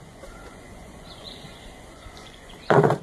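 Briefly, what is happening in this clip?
Short lengths of 4-inch PVC pipe knocking and scraping against bricks and the sides of a plastic bucket as they are set in place: about six separate clunks and scrapes.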